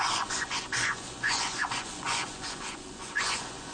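Marker writing on a flip-chart pad: a run of short scratchy strokes with small gaps between them, stopping shortly before the end.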